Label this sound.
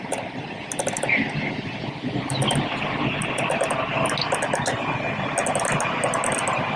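metal parts handling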